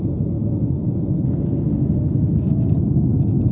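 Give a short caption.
Boeing 777-300ER's GE90-115B turbofans heard from inside the cabin: a steady rumble.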